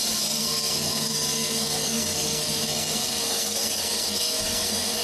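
A power tool cutting pipe outside, heard from indoors as a steady, unbroken whine.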